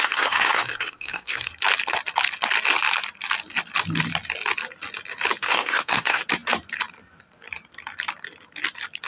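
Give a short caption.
Glossy plastic candy wrappers of Treat Choco Lolli packets crinkling as they are squeezed and rubbed together in the hands, an irregular crackling that comes and goes.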